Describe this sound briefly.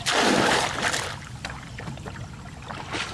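Muddy pond water being bailed with a plastic bucket.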